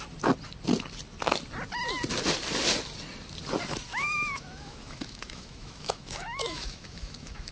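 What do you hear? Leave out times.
A newborn kitten's faint mews.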